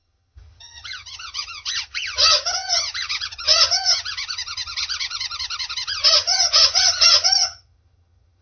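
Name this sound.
dog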